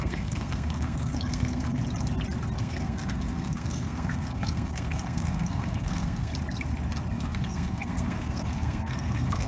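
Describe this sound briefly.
Rainwater dripping and trickling: a steady dense patter of drops over running water.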